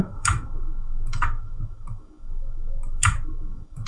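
Computer mouse clicking three times, irregularly spaced, as an object is rotated in 3D software.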